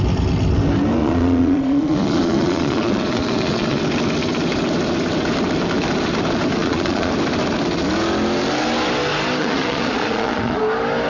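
Loud drag-racing car engines running and revving hard, with the pitch of the revs climbing several times as the cars accelerate down the strip.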